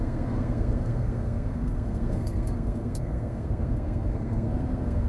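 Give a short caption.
Lancia Musa 1.4 16-valve petrol engine and road noise inside the cabin while driving, through gear changes of its DFN robotized gearbox. The owner describes the shifts as smooth and quick, without hesitation.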